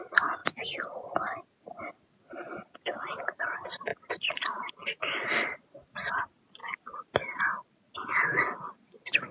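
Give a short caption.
A boy whispering faintly in short phrases with pauses between them.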